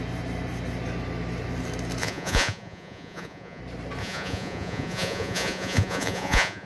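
Kitchen knife chopping carrots on a cutting board: two sharp knocks about four seconds apart, each with a lighter tap or two just before it, over a steady low hum.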